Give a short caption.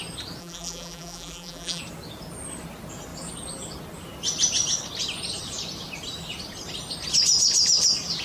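A chorus of small songbirds chirping and twittering without a break.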